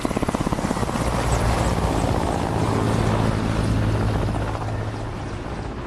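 Helicopter running, a rapid beat of rotor blades over a steady engine hum; the blade beat is clearest in the first second or two, then settles into the steady hum.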